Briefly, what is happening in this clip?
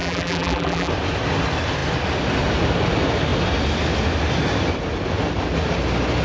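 Loaded autorack freight cars rolling past close by: a steady rumble and clatter of steel wheels on the rails, with a thin wheel squeal at times.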